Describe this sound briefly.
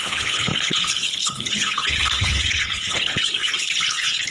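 Tap water running steadily into a ceramic washbasin while hands are washed under it. Three sharp knocks are spread through the sound.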